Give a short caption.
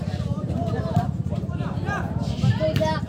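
Sepak takraw (boloc-boloc) ball kicked back and forth in a rally: three sharp hits.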